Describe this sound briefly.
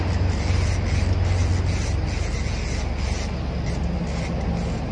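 Spinning fishing reel being cranked as a small fish is reeled in, over steady outdoor noise.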